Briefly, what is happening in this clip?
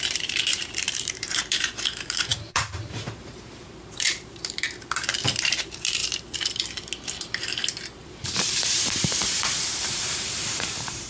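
Kitchen handling sounds on a glass mixing bowl.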